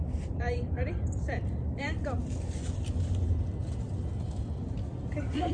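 Wind buffeting the microphone as a steady low rumble, with a few brief vocal sounds in the first half and a voice starting near the end.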